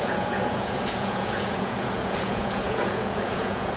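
Steady background hum and room noise, with a few faint clicks and one slightly louder click about three seconds in.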